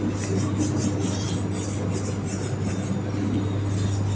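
A whiteboard being wiped clean with an eraser: faint, quick rubbing strokes, heard over a steady low hum.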